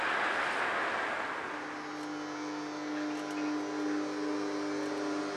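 A passing train's running noise fading away as it recedes down the line. About one and a half seconds in it gives way to a steady hum with a single held tone and a few fainter overtones.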